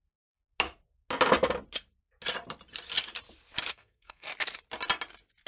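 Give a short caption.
Strips of split, toasted bamboo cane clicking and clattering against each other as a bundle of them is handled.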